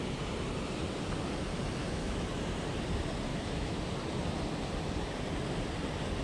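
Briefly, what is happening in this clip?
Fossil Creek waterfall: a steady rush of falling water.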